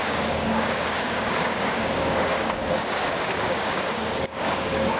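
Steady, loud running noise of a Finn-Power TP 3015 CNC turret punch press at work, with its sheet clamp carriage moving and no distinct punch strikes standing out. The sound briefly cuts out twice near the end.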